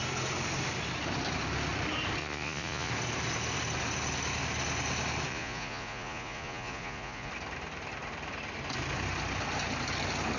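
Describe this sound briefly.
Mobile crane's diesel engine running steadily close by under a broad hiss.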